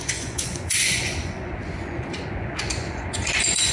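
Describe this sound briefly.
Metal carabiners and rope pulleys clinking and clicking as they are handled and clipped into a rope hauling system.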